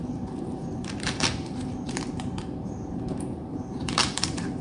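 Snake fruit's thin scaly skin cracking and tearing as it is peeled off by hand: short crisp snaps in three small clusters.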